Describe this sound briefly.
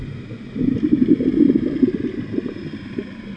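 Muffled underwater sound picked up through a camera's waterproof housing: a low steady hum.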